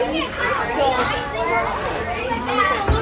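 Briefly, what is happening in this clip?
Several children talking over one another in an indistinct chatter of young voices.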